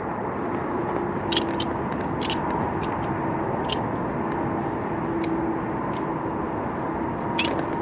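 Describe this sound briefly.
A steady hiss from a flameless heating pack reacting with water under a food container.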